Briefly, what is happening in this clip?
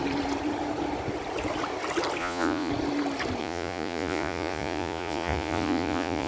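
Small waves of the shallow Sea of Azov sloshing and lapping: a steady watery rush with scattered short, sharper splashes.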